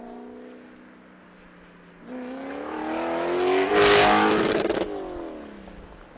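Audi 4.2-litre V8 in a VW Beetle drag car running steadily, then accelerating hard about two seconds in with rising pitch, loudest as it passes close by; the pitch then falls as it pulls away and fades out.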